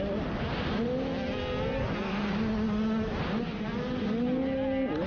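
Dirt bike engine heard on board, revving up and down as the rider accelerates and shifts through the track. The pitch climbs and falls several times, with a sharp drop about five seconds in.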